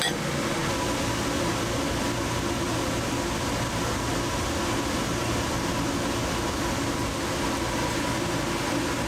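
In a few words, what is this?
kitchen machinery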